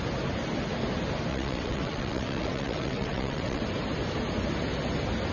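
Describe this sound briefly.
Savica waterfall rushing steadily: a loud, even wash of falling water that does not change.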